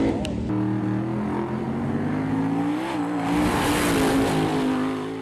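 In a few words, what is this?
race car engine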